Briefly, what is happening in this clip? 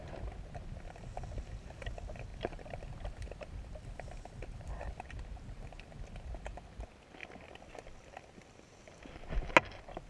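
Underwater sound around a spearfishing diver: scattered faint clicks and crackles.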